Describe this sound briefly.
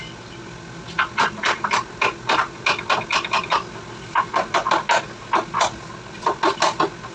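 Hammer driving nails into PVC wall panelling.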